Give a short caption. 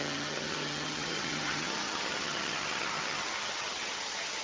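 Modified pulling tractor with three V8 engines running at full throttle as it pulls the weight-transfer sled.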